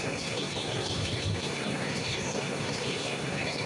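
Many small birds chirping and twittering at once, a dense run of short, overlapping calls over a steady background hiss.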